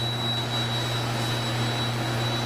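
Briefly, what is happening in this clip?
Spray gun hissing steadily as paint is sprayed, over a constant motor hum.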